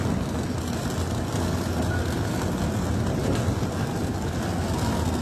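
Deep, steady grinding rumble of a tunnel boring machine's cutterhead working through the rock wall of the station shaft at breakthrough.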